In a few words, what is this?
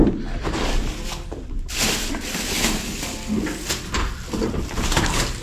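door knock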